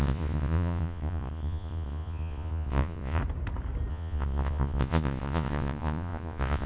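Aerial fireworks shells bursting: a sharp bang just after the start, then scattered bangs and crackles, thickest around four and a half seconds in, over a steady low rumble.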